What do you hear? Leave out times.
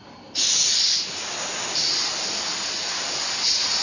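Airbrush spraying paint.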